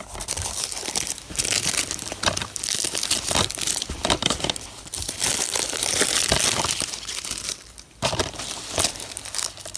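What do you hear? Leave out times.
DVD packaging being torn open and crinkled by hand.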